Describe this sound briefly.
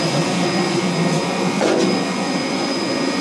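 Steady whooshing hum of the running gasification steam boiler setup.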